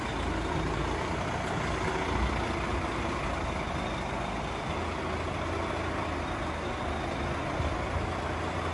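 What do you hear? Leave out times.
UD diesel truck-and-trailer engine running steadily as the rig manoeuvres.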